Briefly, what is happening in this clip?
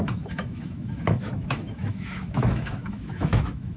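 Irregular knocks, thumps and clicks of someone climbing down a sailboat's companionway into the cabin and handling the camera, over a steady low hum.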